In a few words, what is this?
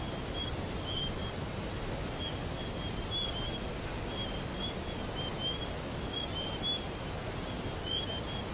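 insect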